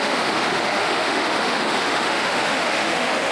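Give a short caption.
A river in flood after heavy rain, its swollen, churning whitewater making a loud, steady rush of water.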